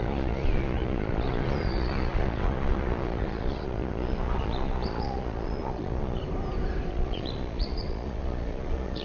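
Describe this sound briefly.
Birds chirping and singing, many short high calls, over a steady rushing noise of wind or distant water.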